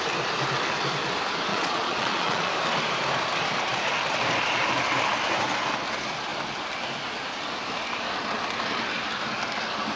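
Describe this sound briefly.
MTH O-gauge model Amtrak Genesis passenger train running past on its track: a steady rushing, rattling noise of the metal wheels rolling on the rails.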